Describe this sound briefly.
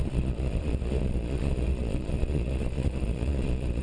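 Steady engine and road noise of a moving vehicle, heard from a camera mounted on it, with a dense low rumble.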